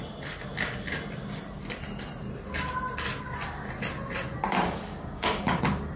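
A small knife scraping seeds out of slit green chillies on a plastic cutting board: soft scrapes and light clicks, with a few louder knocks on the board about four to five and a half seconds in.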